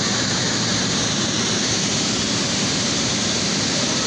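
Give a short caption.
Jet engines of a taxiing Saudi Arabian Airlines Boeing 777 running close by: a loud, steady rushing noise.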